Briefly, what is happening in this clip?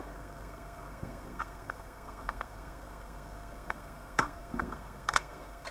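A plastic Sony bianca MiniDisc cartridge being handled on a table.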